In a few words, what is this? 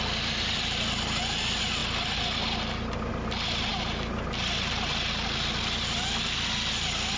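car engine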